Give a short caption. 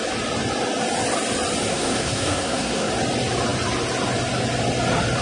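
SEPTA electric multiple-unit commuter train standing at the platform with its equipment running: a steady rushing noise.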